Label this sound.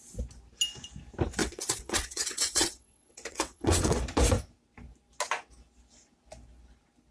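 kitchen utensils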